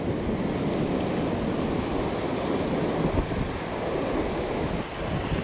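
Steady wind buffeting the microphone over the wash of surf breaking on a reef.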